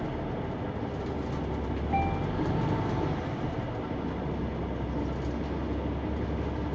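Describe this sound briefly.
Interior sound from the rear of a Neoplan AN459 articulated transit bus under way.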